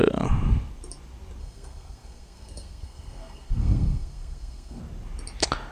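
Computer mouse clicking: a few faint, sharp clicks about a second apart, with a couple more near the end.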